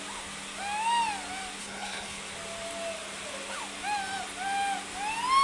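A young girl crying: a string of short, pitched whimpering wails that rise and fall, the longest and loudest one near the end.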